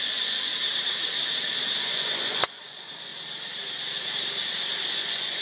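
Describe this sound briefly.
Steady, high, shrill chorus of forest insects.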